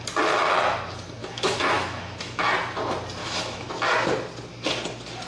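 Hands handling a long cardboard air-rifle box and the plastic wrapping of the rifle inside: a loud rustling scrape about half a second in, then four or five shorter rustles roughly a second apart.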